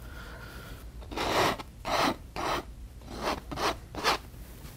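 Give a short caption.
Palette knife scraping oil paint onto stretched canvas.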